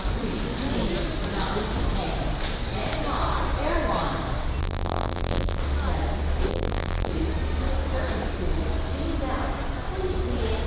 Gonghangjinim-ro, Gangseo-gu, Busan, 韓国 - At the airport
At the airport
18 December 2014, 09:30